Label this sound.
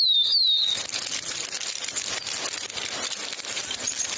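animal call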